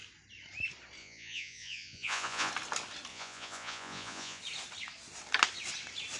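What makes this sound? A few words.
birds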